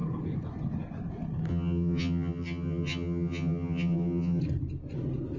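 Road and engine noise inside a moving car's cabin: a steady low hum and rumble. Through the middle comes a run of light ticks, about two a second.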